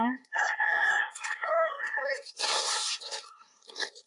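A rooster crows once, a long call that falls in pitch at its end, starting about half a second in; shortly after, a plastic bag rustles briefly as it is handled.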